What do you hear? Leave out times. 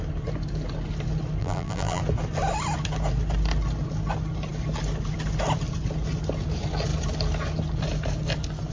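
Dwarf hamsters scurrying and rustling through wood-shaving bedding and nibbling cauliflower.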